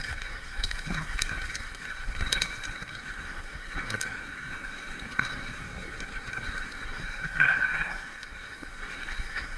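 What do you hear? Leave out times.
Mountain bike ridden over a bumpy dirt singletrack: continuous rattling and knocking of the bike over the rough ground, with tyre noise and a low wind rumble on the camera's microphone.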